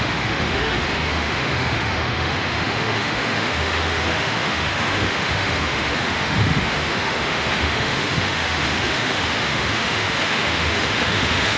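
Steady rushing noise of a muddy, flood-swollen river running bank to bank.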